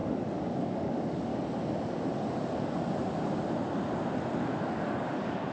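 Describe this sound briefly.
Hurricane-swell surf breaking and washing up the beach: a continuous rushing wash of waves with no distinct single crashes.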